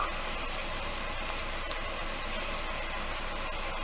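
Steady, even background hiss with no distinct events: the recording's noise floor or room tone.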